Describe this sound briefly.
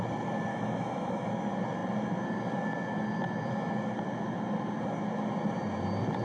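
A loud, unbroken wall of harsh noise, like a rumbling subway car, with thin high squeals that flicker in and out.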